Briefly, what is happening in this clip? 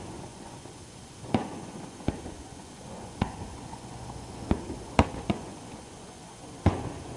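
Aerial firework shells bursting.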